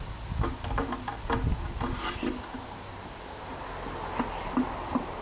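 Light knocks and rattles of a small plastic watering can as a goldendoodle puppy pulls it off a wooden garden bench and carries it in its mouth. The knocks come in quick clusters, with a few sharper ones about four and a half seconds in.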